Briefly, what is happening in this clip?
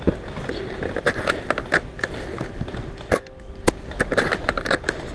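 Airsoft guns firing.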